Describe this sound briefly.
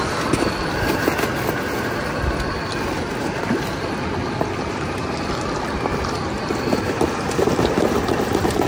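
A 1/6-scale Axial SCX6 RC rock crawler working over rock: a steady running noise broken by many small irregular clicks and knocks from the tires and chassis on stone.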